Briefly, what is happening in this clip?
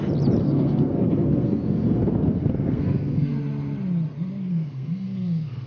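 A Peugeot 106 XSi's four-cylinder petrol engine is driven hard past the microphone.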